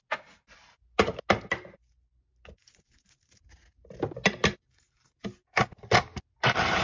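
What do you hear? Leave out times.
Food-prep handling sounds: a knife chopping and scraping on a wooden cutting board, with irregular knocks, thunks and scrapes as chopped tomato is slid off the board into a plastic food processor bowl.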